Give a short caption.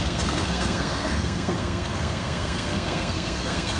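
Freight train cars (tank cars and a lumber-loaded flatcar) rolling past close by: steel wheels clicking rapidly over the rail joints over a steady rumble.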